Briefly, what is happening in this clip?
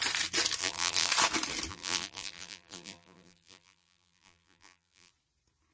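A foil-wrapped trading-card cello pack being torn open.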